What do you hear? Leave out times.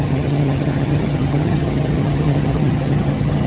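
Steady low rumble and hum, with a few faint, short, high chirps now and then.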